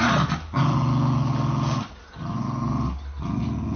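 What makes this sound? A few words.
dog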